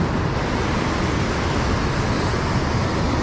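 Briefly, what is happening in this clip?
Steady rushing of a fast river current, an even wash of water noise that holds at one level throughout.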